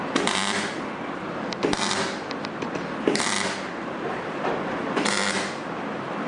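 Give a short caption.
MIG welder stitching a wheel-arch repair patch in thin car body sheet steel with a series of short tack welds.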